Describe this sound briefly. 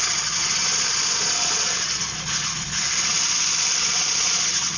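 Electric mixer running steadily, beating eggs, oil and water into a froth in a stainless-steel bowl: a constant high hiss over a low motor hum.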